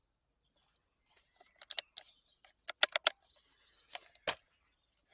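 Plastic housing shells of a Stihl MSA 120 C battery chainsaw being pulled apart by hand, giving sharp plastic clicks and snaps as the clips let go. There is a quick cluster of three about three seconds in and a last sharp snap about four and a half seconds in.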